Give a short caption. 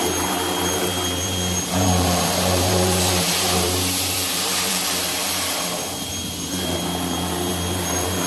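Pressure washer running steadily, its motor holding a constant pitch with a thin high whine.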